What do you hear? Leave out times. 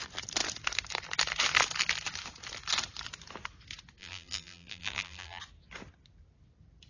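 A small plastic toy wrapper being opened and crinkled by hand: a few separate snaps.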